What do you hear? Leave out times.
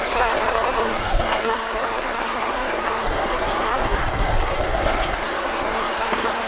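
Shallow mountain river rushing steadily over rocks.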